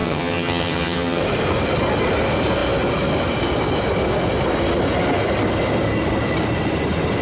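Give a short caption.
Diesel-hauled passenger train passing close by.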